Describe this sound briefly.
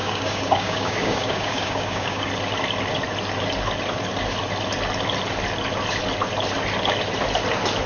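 Water trickling steadily inside a Miele Navitronic washing machine's drum while the drum stands still.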